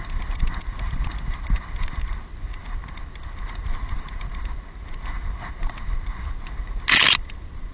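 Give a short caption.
Camera rig on a dog's back harness jostling as the dog moves over gravel: a steady run of quick, irregular rattling and jingling clicks with low bumps from its strides.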